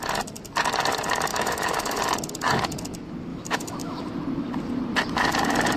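Bicycle chain being run through a clip-on chain-cleaning box as the cranks are turned: rapid, steady clicking and rasping from the chain and drivetrain, in several spells with short pauses between them.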